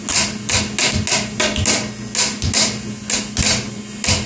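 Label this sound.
slaps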